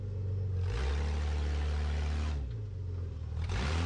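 Off-road buggy's engine revving hard under load as it climbs a steep dirt trench. It is held at high revs with a loud rasp for about a second and a half from about a second in, drops back, then revs up again near the end.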